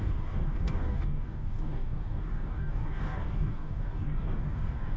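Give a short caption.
A 1973 GMC C2500 pickup truck driving, heard from inside the cab. A loud, steady low engine and road rumble, with the engine note stepping up and down a few times as the truck changes speed. A few short clicks or rattles.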